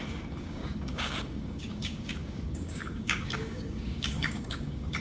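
Irregular small crackles and crunching clicks, several a second at times, over a steady low hum.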